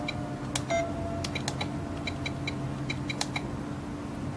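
FlySky FS-i6 radio transmitter giving short high beeps as its menu buttons are pressed, about a dozen key beeps, some in quick runs, over a steady low hum.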